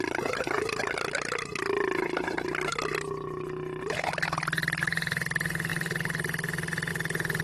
København, Denmark - Crazy water tap
A water tap is speaking to us, talking with incredible words everytime we want to drink. We play with it during five minutes. Some passers are laughing with the sound.